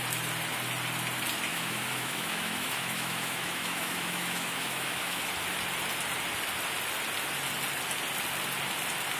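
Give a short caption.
Heavy rain pouring steadily onto a flooded street, grass and trees, a constant hiss of falling water.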